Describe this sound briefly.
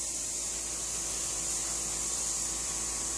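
Compressed-air spray gun spraying a top coat of finish onto cabinets.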